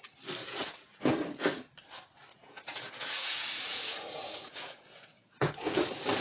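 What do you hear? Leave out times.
Handling noise of RC truck wheels with knobby rubber tyres: irregular knocks as the wheels are lifted out and set down on a table, between stretches of rustling and scraping of a cardboard box.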